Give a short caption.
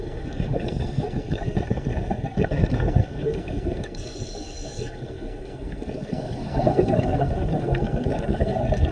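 Scuba regulator breathing underwater.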